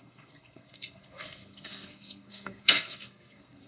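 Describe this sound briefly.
Crab and shrimp being eaten by hand: scattered clicks and cracks of shells being broken and picked apart, with shells knocking on plates and bowls.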